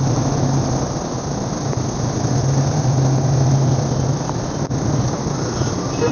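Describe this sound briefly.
Steady road noise from a moving vehicle in traffic on a wet road: a constant low engine hum under an even hiss of tyres and wind.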